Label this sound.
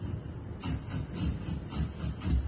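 microphone hissing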